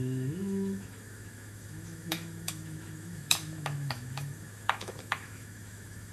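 Clear plastic bowls clicking and knocking against a plastic high-chair tray, about half a dozen sharp clicks, the loudest about three and a half seconds in. A voice hums low, steady notes in the first second and again from about two to four and a half seconds in.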